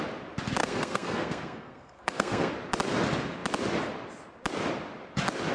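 Aerial fireworks bursting in quick succession: four or five loud bangs a second or two apart, each dying away, with sharp cracks in between.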